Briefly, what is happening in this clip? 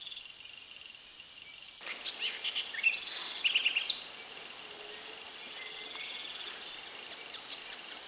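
Tropical forest ambience: insects trilling steadily in high tones.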